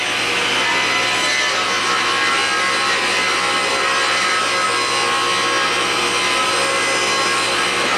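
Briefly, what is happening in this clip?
Table saw ripping a full sheet of MDF lengthwise, the spinning blade cutting steadily through the board without a break.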